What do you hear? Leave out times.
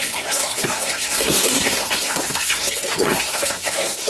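Steady rushing noise like running water, with scattered soft clicks and a few low thumps.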